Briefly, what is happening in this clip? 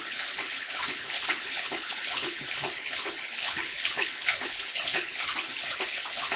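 A bathroom tap running steadily into a sink while a thirsty Great Dane laps from the stream.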